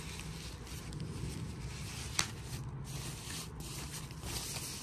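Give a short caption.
Packaging being torn open and unwrapped by hand: tearing and crinkling with scattered clicks.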